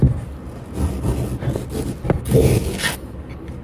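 Metal scraper working a resin 3D-printed mold half off a metal build plate: three sharp clicks spread over the few seconds, and a brief scrape just after the middle one.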